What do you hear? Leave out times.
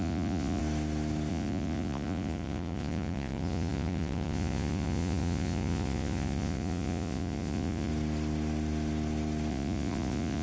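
A boat's engine running steadily while the boat cruises along.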